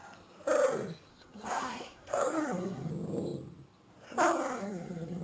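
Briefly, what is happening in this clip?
Chesapeake Bay Retriever vocalizing in greeting.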